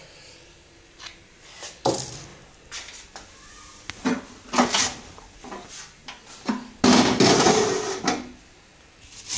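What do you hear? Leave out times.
Kitchen handling noises: scattered light knocks and clunks as things are moved about.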